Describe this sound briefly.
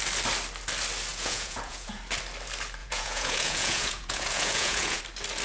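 Plastic shopping bag crinkling and rustling in repeated bursts as it is unwrapped from a glass bowl.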